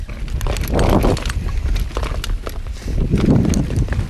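Mountain bike riding over a rough trail: tyres rumbling on dirt and rock, with sharp clicks and rattles from the bike and a steady low rumble of wind on the microphone. The noise swells in surges at irregular intervals of about one to two seconds.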